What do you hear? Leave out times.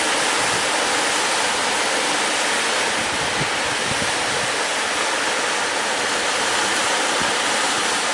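Sea surf breaking and washing up the beach in a steady rush, with gusts of wind buffeting the microphone.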